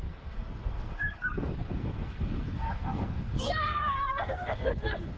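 A dog lets out a high whining cry lasting about a second, then a few short yips, over steady wind buffeting the microphone.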